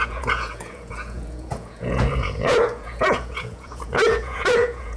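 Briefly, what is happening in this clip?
Small black dog barking in play while mouthing a person's hand.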